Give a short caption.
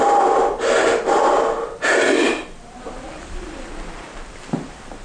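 A man breathing hard under a heavy barbell back squat.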